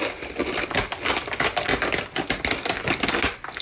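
Crunching of a rolled spicy tortilla chip (a Taki) being chewed close to the microphone: an irregular run of crisp crackles.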